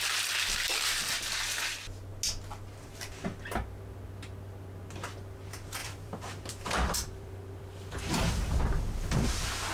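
Room handling noises with no speech: a hiss for about two seconds at the start, then scattered sharp clicks and knocks, and a rumbling shuffle ending in a thud as a person drops into a desk chair, over a steady low hum.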